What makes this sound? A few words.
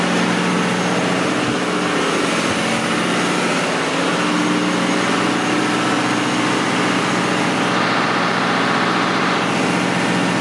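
diesel engine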